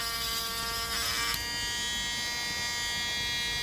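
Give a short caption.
Small handheld rotary tool's motor whining steadily as its grinding stone sands the edge of a plastic SIM card, with a few sharp clicks where the bit catches.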